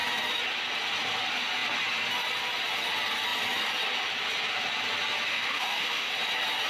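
Vertical band saw ripping a squared wooden timber lengthwise: a loud, steady hiss of the blade cutting through the wood.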